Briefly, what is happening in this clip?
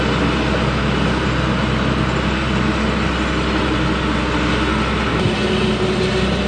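Diesel engine of a single-drum vibratory road roller running steadily, with a steady hum and whine, growing gradually fainter as the roller drives away.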